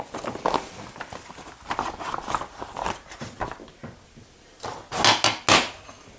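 Clear plastic packaging bag crinkling and rustling as it is handled and pulled off a motorcycle handlebar. About five seconds in there are two louder, sharp knocks close together.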